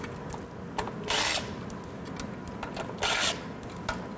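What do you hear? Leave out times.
Cordless drill-driver run in about five short bursts, backing out the cover screws of a metal instrument housing, with small clicks of screws and tools between the bursts.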